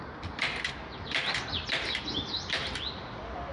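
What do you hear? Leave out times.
Upholstery staple gun firing staples along the edge of a fabric-covered sofa back panel: about twenty sharp snaps at uneven intervals, some in quick runs of two to four.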